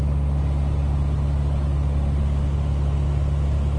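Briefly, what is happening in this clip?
A Cessna 150's Continental O-200 four-cylinder engine and propeller drone steadily and loudly, heard from inside the cockpit on approach to land.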